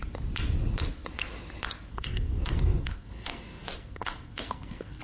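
Close-miked wet mouth clicks and pops from fingers being sucked and licked: a quick, fairly even series of sharp smacks, about two to three a second.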